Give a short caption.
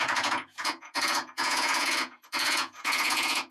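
Quick back-and-forth abrasive rubbing strokes, as in hand-sanding or filing a lathe part. They come in several separate runs with sudden silent gaps.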